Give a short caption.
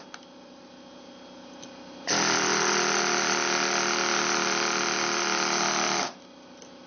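Air chisel (pneumatic hammer) running in two bursts.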